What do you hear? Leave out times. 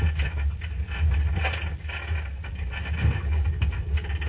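Off-road race 4x4's engine running with a steady low rumble, heard from inside the caged cabin, with scattered knocks and rattles at irregular moments.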